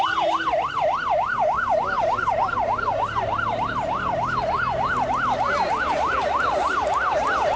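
Fire engine's yelp siren sweeping rapidly up and down, about three sweeps a second, then cutting off near the end, over a low engine hum.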